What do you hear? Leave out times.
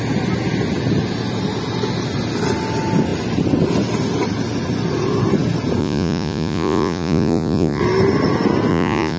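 A steady, fluttering rumble of wind on the microphone mixed with the motor noise of children's small ride-on vehicles, a drift trike and a mini dirt bike.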